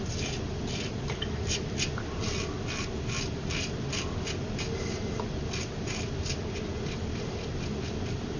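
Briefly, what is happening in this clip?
Safety razor blade cutting stubble through shaving lather: quiet, crackly scraping strokes in quick runs, one short stroke after another.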